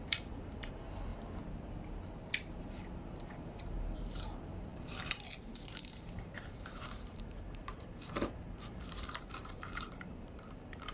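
Close-up chewing and crunching of crispy pizza crust, in scattered crackly bursts with a few sharp clicks, along with hands moving over a cardboard pizza box.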